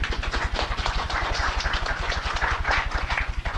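A small audience clapping: a dense, irregular run of claps, over a steady low electrical buzz.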